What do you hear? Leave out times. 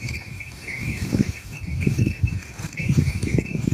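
Goats foraging in dry wheat stubble: irregular rustling and crunching of straw as they feed and step about, with a steady faint high hum behind.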